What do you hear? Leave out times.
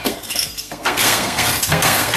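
Repeated crashing and breaking glass as objects are smashed around a room, a steady run of clattering impacts.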